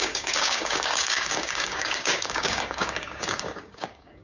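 A plastic snack packet crinkling and rustling as it is pulled open and handled, a dense run of crackles that dies down about three and a half seconds in.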